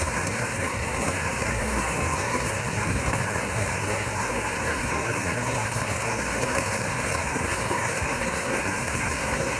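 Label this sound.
engine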